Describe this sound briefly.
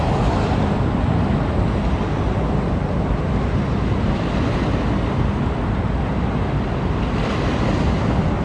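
Water waves washing with wind on the microphone: a steady rushing noise over a low rumble.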